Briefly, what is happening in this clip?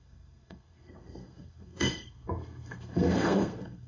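Wooden box staves being dry-fitted by hand on a workbench.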